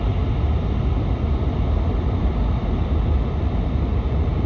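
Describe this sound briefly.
Running noise inside an N700S Shinkansen car at speed, heard at the window.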